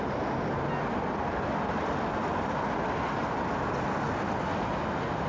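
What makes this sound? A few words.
traffic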